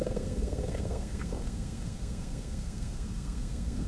Malton, UK - frogs and toads ...
common frogs and common toads in a garden pond ... xlr sass to zoom h5 ... time edited unattended extended recording ...